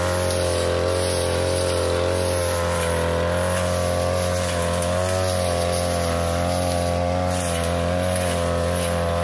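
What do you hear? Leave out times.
42cc backpack brush cutter engine running steadily at speed while its blade cuts through thick grass.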